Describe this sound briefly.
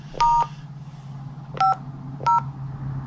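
Four touch-tone (DTMF) dual-tone beeps keyed on a handheld ham radio's keypad, dialing the repeater's autopatch access code, starting with the star key.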